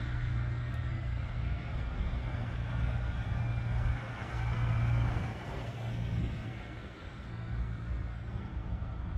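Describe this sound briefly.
Diesel engines of big-rig semi trucks with tall chrome straight stacks running as the trucks drive slowly past one after another: a deep, steady rumble.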